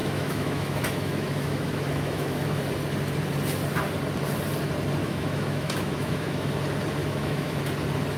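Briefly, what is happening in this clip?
Indesit IDC8T3 8 kg condenser tumble dryer running mid-cycle: a steady low hum of motor and fans with the drum turning, and a few faint clicks and light knocks from inside.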